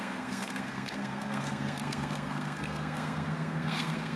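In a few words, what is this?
diesel train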